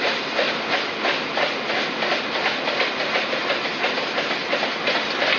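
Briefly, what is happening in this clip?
Automatic disposable-cup counting and packing line running: a steady, dense mechanical clatter of rapid ticks.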